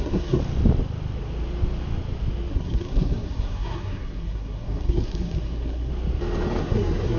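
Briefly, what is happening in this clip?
Motor scooter being ridden, its engine running under heavy wind rumble on the microphone.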